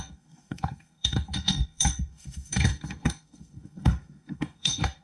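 A metal wrench clinking against the retaining nut and fluid housing of a spray-foam pour gun as the nut is tightened down. The clinks are sharp and irregular, about a dozen, some with a short metallic ring.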